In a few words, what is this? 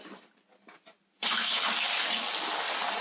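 deep frying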